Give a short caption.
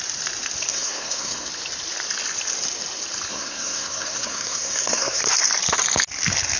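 Water spraying from a garden hose onto a vegetable bed.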